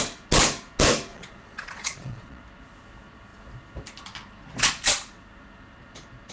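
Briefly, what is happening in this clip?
CZ75 gas blowback airsoft pistol firing, with its gas running low.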